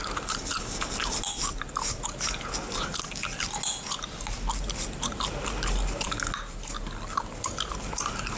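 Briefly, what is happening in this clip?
Bubblegum being chewed and cracked with sharp, irregular pops close to the microphone, mixed with the scratchy rasp of a comb's tail being worked through coily hair on the scalp.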